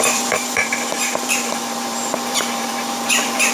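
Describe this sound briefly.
A bird, taken for a jay, chastising the cat with short, sharp calls repeated at irregular intervals: alarm calls at a predator. A steady hum runs underneath.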